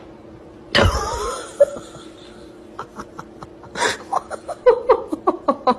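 A person laughing: a sudden loud outburst about a second in, then a run of short rhythmic laughs that come quicker and louder toward the end.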